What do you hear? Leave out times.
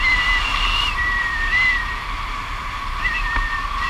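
Airflow rushing past a tandem paraglider in flight, heard as steady wind noise with low rumble.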